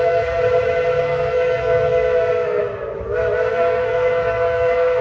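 Steam locomotive whistle blowing a long blast, a chord of several steady tones. About two and a half seconds in, it briefly sags in pitch and weakens, then sounds again at full strength.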